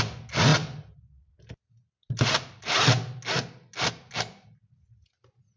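Procraft cordless drill-driver running in short bursts as it drives in the screws of a winch's metal top cover. There are two bursts, a pause of about a second and a half, then five more in quick succession.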